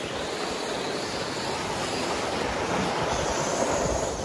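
Water rushing out of a collapsed above-ground pool liner as it is pulled down onto low ground: a loud, steady rush that grows a little near the end and then stops abruptly.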